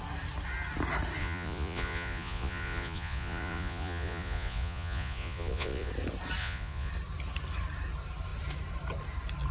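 Crows cawing faintly several times, mostly in the first half, over a low steady background rumble, with a few sharp clicks.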